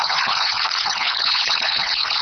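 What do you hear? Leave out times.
A steady rushing hiss like gushing water.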